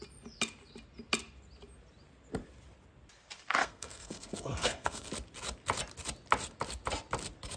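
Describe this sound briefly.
Hand grease gun being worked on a wing mower's grease fittings: scattered metallic clicks and clacks of the gun and its coupler.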